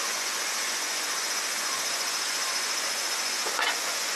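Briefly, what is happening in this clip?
Steady rushing of a river, with a few sharp clicks and knocks of camping gear being handled.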